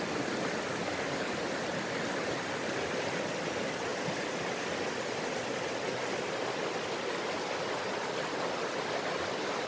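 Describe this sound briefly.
Shallow, rocky river rushing over boulders and small rapids: a steady, even rush of running water.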